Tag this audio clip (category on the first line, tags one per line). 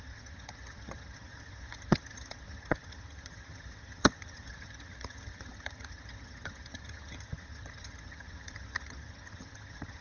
Soundscapes > Nature
field-recording
natural-soundscape
nature
raspberry-pi
soundscape